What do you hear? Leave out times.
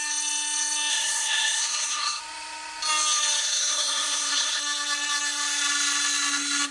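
A Dremel rotary tool spinning up to a steady high whine.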